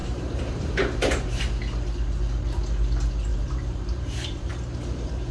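A few light, sharp clicks and taps over a steady low hum.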